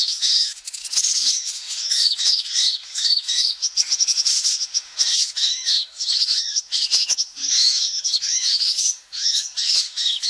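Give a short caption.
Bird-lure recording of crimson sunbird ('kolibri ninja') calls: a fast, nearly unbroken stream of high, thin chirps and short twittering whistles, loud, with only a few brief breaks.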